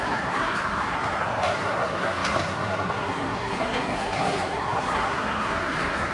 Daren St., 淡水區, New Taipei City - Fire engines
Traffic sound, Fire engines, Wet and cold weather
Zoom H2n MS+XY